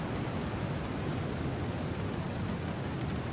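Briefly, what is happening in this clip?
Steady mix of heavy rain, wind and ocean surf: a dense, even roar, deepest in the low end, with no breaks or single claps.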